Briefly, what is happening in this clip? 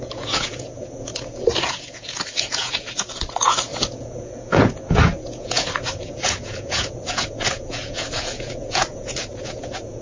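Glossy slime being kneaded and pressed by hand with mixed-in add-ins, giving a run of sticky crackles and little popping clicks.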